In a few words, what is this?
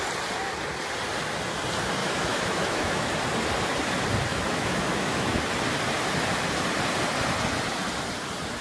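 ocean waves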